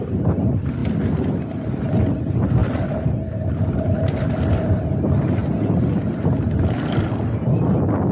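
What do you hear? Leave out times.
Heavy wind rushing over an action camera's microphone during a fast mountain-bike descent, with short knocks and rattles from the bike over rough trail.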